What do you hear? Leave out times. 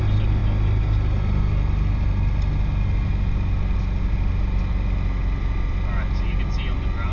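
Light aircraft's piston engine running steadily at low power while taxiing, heard from inside the cabin as a continuous low drone.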